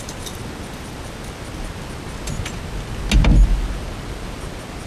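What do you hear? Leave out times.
Small metallic clinks and rattles of fishing gear being handled in an aluminum boat.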